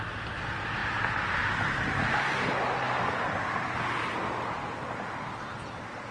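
A vehicle passing by on the road, its tyre and engine noise swelling up over a couple of seconds and then fading away.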